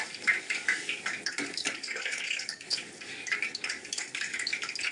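Hot oil sizzling and crackling steadily around a test piece of vegetable: the oil is hot enough for deep-frying.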